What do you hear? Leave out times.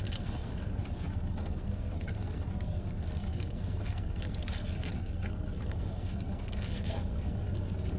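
Steady low hum of a running car heard from inside its cabin, with short crackles of a foil sandwich wrapper being handled and the sounds of biting and chewing.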